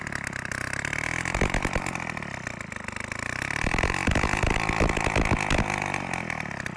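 Sachs 50/3 C 47 cc two-stroke moped engine running and being revved up and down a few times, with louder surges about one and a half seconds in and again around three and a half to five and a half seconds in. The owner says the engine is not running well.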